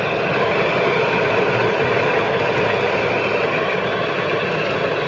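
Wilfa Svart electric burr coffee grinder running steadily, grinding coffee beans at its finest setting; the motor and burrs stop abruptly at the very end.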